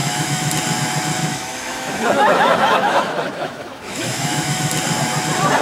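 Electric paper shredder running: its motor hums and whines, then about two seconds in it crunches and crackles through a paper flag. The motor hum returns and a second crunch of paper starts near the end.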